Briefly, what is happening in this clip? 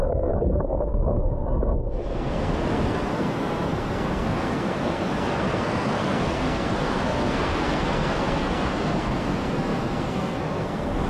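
Fast river rushing through whitewater rapids around boulders, a steady wash of water noise.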